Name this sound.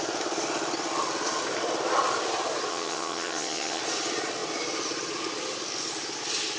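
ambient noise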